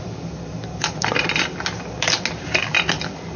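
Thin clear plastic zip-lock bag crinkling in a few short crackles, starting about half a second in, as a hand turns the silver coin inside it.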